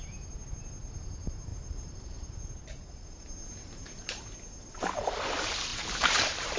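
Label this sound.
water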